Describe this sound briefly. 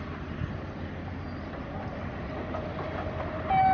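Pakistan Railways diesel locomotive approaching with a passenger train, its engine rumble growing steadily louder.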